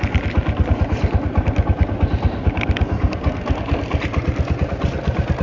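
TVS Apache RTR 160's single-cylinder four-stroke engine idling steadily, a fast even beat of about ten pulses a second, being warmed up before an oil change.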